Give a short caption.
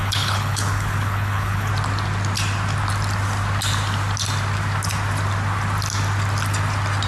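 A person chewing a mouthful of rice and fish curry eaten by hand, with many short wet mouth clicks and smacks. A steady low hum runs underneath.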